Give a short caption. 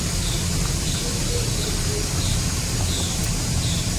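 Steel spoon beating thick gram-flour batter in a steel bowl.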